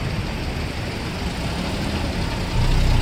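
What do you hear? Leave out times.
Small car engine running at idle, most likely the stuck Maruti Suzuki Alto 800's three-cylinder petrol engine.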